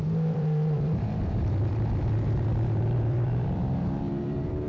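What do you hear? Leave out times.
Pit bike's single-cylinder four-stroke engine heard from on board at racing speed, winding up through the gears and falling back several times as it brakes into corners and accelerates out. A constant rush of wind noise runs under it.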